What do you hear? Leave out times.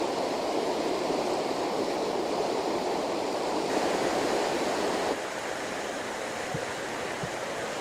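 River rapids.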